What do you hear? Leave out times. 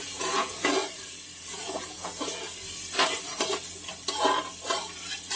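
A metal spoon stirring and scraping inside an aluminium pressure cooker, in repeated irregular strokes. Underneath, a masala of spices sizzles in mustard oil as water is added to it.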